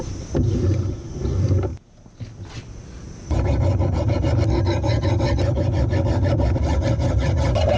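Hand file rasping across the steel of an antique axe head clamped in a bench vise, taking the nicks out of the blade. A few uneven scrapes come first, then after a short pause the filing settles into a steady rasp about three and a half seconds in, growing louder near the end.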